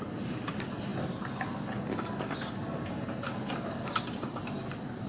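Budgerigar pecking at a piece of raw pumpkin in a saucer: irregular small beak taps and clicks, over a steady low background rumble.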